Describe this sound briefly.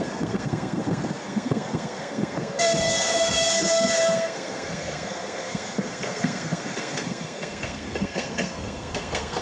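Train wheels running on the rails, heard from aboard a moving train, the natural wheel noise.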